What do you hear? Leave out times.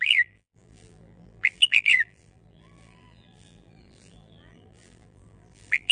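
Red-whiskered bulbul singing.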